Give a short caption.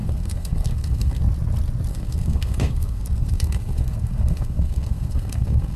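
Fire burning.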